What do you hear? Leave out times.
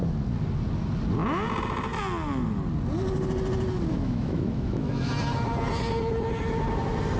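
Motorcycle engine repeatedly revving up and dropping back, its pitch climbing and falling several times.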